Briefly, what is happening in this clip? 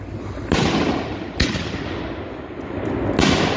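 Legend 'Taste My Venom' 4-inch canister firework shells launching and bursting.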